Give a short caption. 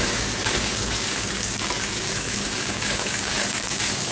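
Fish frying with sambal chili in a pan: a steady sizzling hiss.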